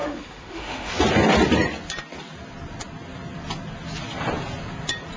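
Chopsticks clinking against a dish: four sharp clicks about a second apart, the last ringing briefly. Before them, near the start, a louder rustling scrape of food being moved.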